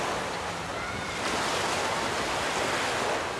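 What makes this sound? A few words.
ocean waves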